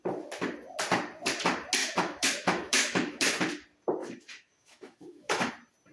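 Skipping with a jump rope on a wooden floor: the rope slaps and hard-soled shoes land in a steady beat of about two to three hits a second. After about four seconds the rhythm breaks into sparser, uneven hits.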